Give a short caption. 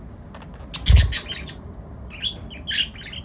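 Pet budgerigars chirping and chattering in short, high calls.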